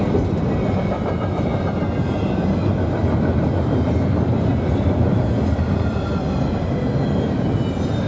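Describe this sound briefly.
Train rolling steadily past, its railcar wheels clacking over the rail joints, with a faint high wavering wheel squeal.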